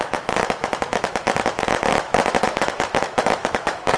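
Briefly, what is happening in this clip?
Firework display.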